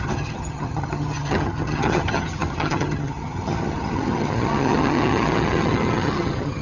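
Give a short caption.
Front-loader garbage truck with a Curotto-Can arm at work.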